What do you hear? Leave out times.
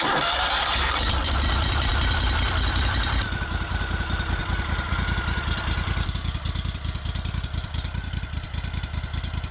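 Pro-Drive 40 hp surface-drive mud motor starting.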